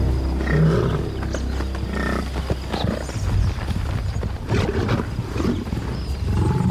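Lions growling close to a Cape buffalo herd, among scattered thuds of hooves. A louder, drawn-out growl rises and falls near the end.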